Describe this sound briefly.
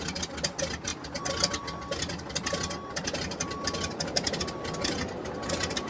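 Zlin Z-37 Čmelák's nine-cylinder radial engine idling with a steady knocking beat.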